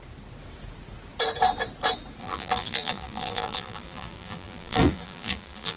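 Small circuit boards handled on a wooden tabletop: light clicks and taps from about a second in. About four and a half seconds in comes one loud, sharp click as the radio interface board's header connectors are pushed onto the pins of the adapter board.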